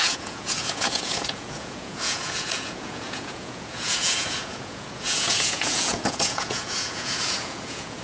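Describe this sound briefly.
Paper and thin cardboard being handled: pages of a model kit's instruction manual flipped and the box shifted in the hands.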